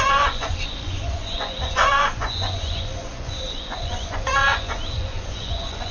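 Chickens calling: three short clucking calls about two seconds apart, over a thin, steady high chirping and a low rumble.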